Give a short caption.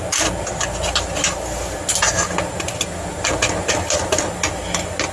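Scattered light clicks and taps of hands setting María biscuits into a metal cake mould of creamy mixture.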